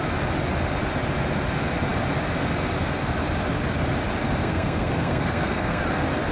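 Boeing 929 Jetfoil passing foilborne at speed, its gas-turbine-driven waterjets making a steady, deep rushing noise with no distinct tones.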